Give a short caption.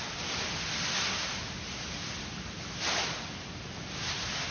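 Soft rustling in about six brief swells.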